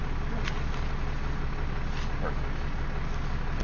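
Tow truck's engine idling steadily, a low even hum, with a few light clicks over it.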